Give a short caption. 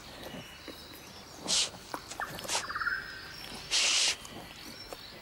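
Animal sounds over a steady outdoor background.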